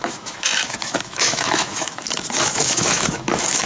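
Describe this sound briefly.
Plastic shrink wrap being torn and crinkled off a cardboard trading-card box by hand.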